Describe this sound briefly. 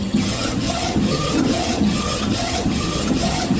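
A4 UV flatbed inkjet printer running a print job, its print-head carriage shuttling back and forth in a fast, even, repeating rhythm.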